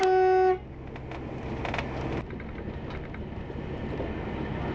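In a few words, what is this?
train horn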